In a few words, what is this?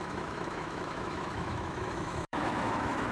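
road traffic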